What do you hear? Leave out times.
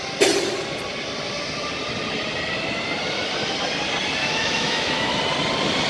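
Jet engines of a Brazilian Air Force twin-jet airliner spooling up for takeoff: a whine in several tones rising steadily in pitch and growing louder.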